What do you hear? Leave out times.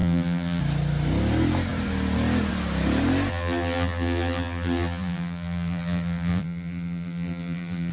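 Polaris Sportsman XP 1000 quad ATV engine revving hard again and again as it churns through mud.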